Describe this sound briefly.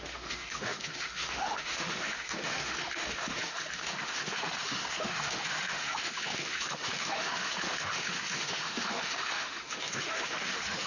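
Water jets from a splash-pad sprinkler mat spraying and splattering, with a dog splashing about in the shallow water: a continuous irregular splashing.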